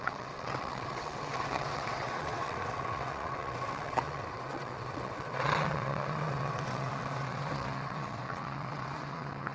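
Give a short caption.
Massey 20 tractor engine running steadily while working a home-made winch to drag logs.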